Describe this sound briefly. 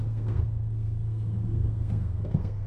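Duewag B80C Stadtbahn light-rail car, a steady low hum from its equipment with a few scattered knocks and clicks.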